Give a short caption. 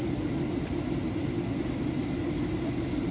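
Steady rumble of a Boeing 737's engines and airflow heard inside the passenger cabin, with no rise or fall in pitch.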